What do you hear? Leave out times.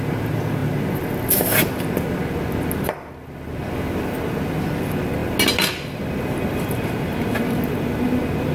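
Minced garlic sizzling in a nonstick frying pan, stirred with a spatula that clicks and scrapes against the pan.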